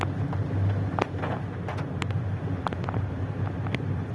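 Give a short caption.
Rain pattering on a car's roof and windscreen, heard from inside the cabin as many sharp ticks over the steady low hum of the moving car.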